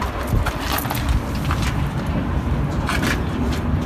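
Footsteps on loose gravel and a few short knocks of handling noise as a hand-held phone is lowered toward the ground, over a low steady rumble.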